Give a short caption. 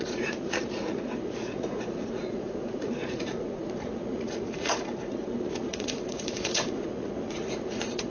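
Chopsticks clicking and scraping against a metal grill rack and a metal bowl as grilled mochi is lifted off, with a few sharp clinks standing out. Under them runs a steady low hum of several tones.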